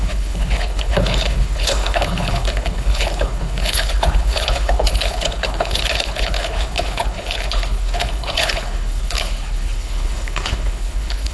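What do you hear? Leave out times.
Irregular small clicks and light scraping of a screwdriver working screws in motorcycle handlebar fittings by the brake lever, with tool and parts knocking lightly, over a low steady hum.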